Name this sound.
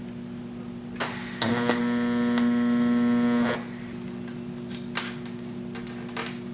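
TIG welder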